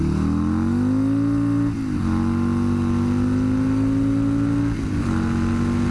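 Buell motorcycle's Sportster-derived Evolution V-twin accelerating hard under load. The revs climb, drop briefly at an upshift about one and a half seconds in and again about four and a half seconds in, then climb again.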